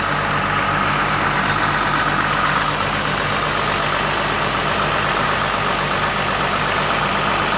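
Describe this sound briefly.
Hydraulic excavator's diesel engine being started.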